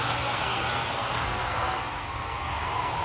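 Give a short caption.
Steady, distant engine drone with a low hum underneath.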